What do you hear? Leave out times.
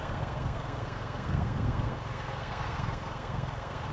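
Wind buffeting the microphone over the low rumble of a moving vehicle's engine and road noise, in uneven gusts.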